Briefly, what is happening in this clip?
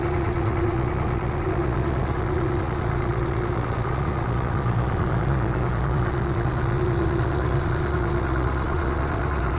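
Diesel engines of heavy earthmoving machinery, a padfoot soil-compacting roller with an excavator behind it, running steadily as a constant low drone.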